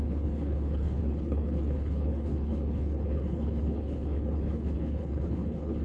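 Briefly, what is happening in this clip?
Cabin noise of an Airbus A320-family airliner in flight: the jet engines and the rush of air give a loud, steady low rumble that does not change.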